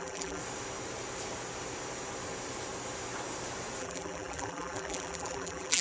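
Steady, even background hiss of room tone, with no distinct sounds standing out.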